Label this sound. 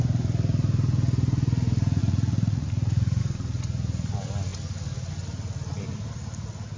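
engine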